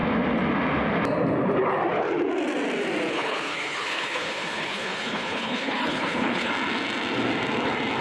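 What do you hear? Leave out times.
F-35 fighter's single afterburning turbofan engine, loud and continuous as the jet flies past.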